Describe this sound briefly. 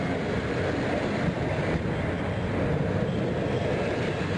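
Double-deck passenger coaches rolling past close by, a steady rumble of wheels on rail.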